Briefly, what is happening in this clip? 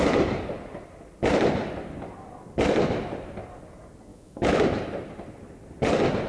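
Fireworks and firecrackers going off in a long series of sharp bangs, each with an echoing tail.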